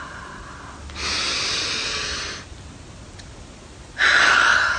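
A woman taking a slow, deep breath in, then about three seconds later a louder, longer breath out.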